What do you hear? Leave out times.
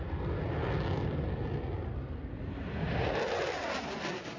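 Single-engine jet fighter flying past.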